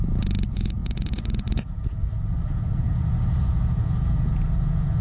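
A shrimp boat's diesel engine running steadily under way, a low rumble heard inside the wheelhouse. For the first two seconds a rapid crackling lies over it.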